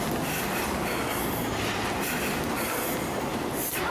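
Footsteps crunching through fresh snow at a steady walking pace, about two steps a second, over a steady background hiss.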